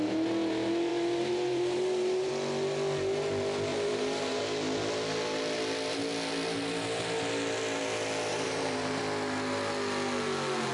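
Farmall 460 tractor engine running hard under full load while pulling a weight-transfer sled, its pitch climbing slowly and then falling off near the end.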